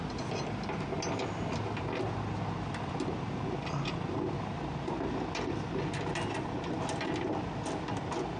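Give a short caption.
Steady workshop background noise with scattered small metal clicks and taps as bolts are threaded by hand into the hood hinges of a Ford F-250 while the hood is held up.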